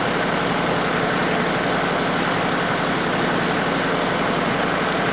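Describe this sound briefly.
Kioti CS2220 sub-compact tractor's diesel engine running steadily, warming up just after a cold start at −22 °C.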